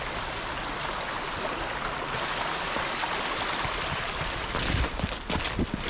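Shallow creek water running steadily over stones. About five seconds in, footsteps crunch and clack on loose cobbles, the loudest moment, followed by a few lighter stone clicks.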